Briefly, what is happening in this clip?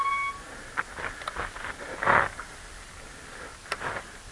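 Recumbent trike on knobby tyres rolling over a leaf-strewn dirt trail: irregular clicks and rattles throughout.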